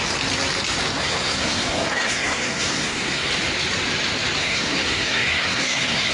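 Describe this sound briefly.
Rain falling on a paved yard, terracotta pots and garden leaves: a steady patter with scattered individual drop taps.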